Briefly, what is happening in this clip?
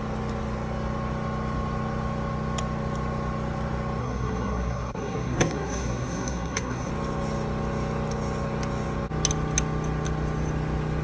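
Steady mechanical hum of a running machine, with a few sharp light clicks and taps now and then from hand tools and bicycle parts being handled.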